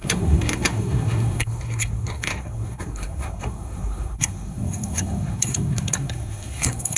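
Small metal clicks and clinks of wire rope clips, nuts and an open-end wrench being handled and tightened on steel winch cable, with a few sharper clicks near the end.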